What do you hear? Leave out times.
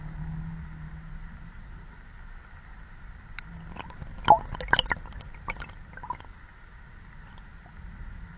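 Underwater sound picked up by an action camera in its waterproof housing: a steady low hum and water noise.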